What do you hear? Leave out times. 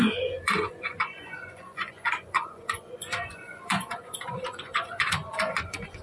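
A thin wire clicking and scraping against an aluminium window frame and its latch as it is poked through the gap to work the catch open: irregular sharp ticks and taps.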